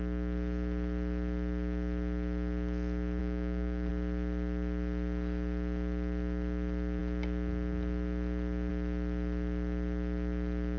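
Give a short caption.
Steady electrical mains hum: a low buzz with a ladder of higher overtones that does not change at all, with one or two faint ticks.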